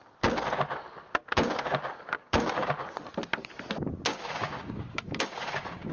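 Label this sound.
rifle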